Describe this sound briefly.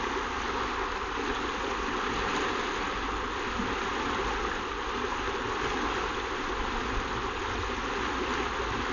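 Shallow river running fast over a stony bed, a steady, even rush of water that does not let up.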